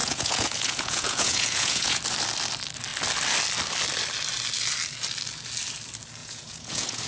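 Plastic shrink wrap crinkling and crackling as it is torn off a Blu-ray case, thinning out over the last few seconds.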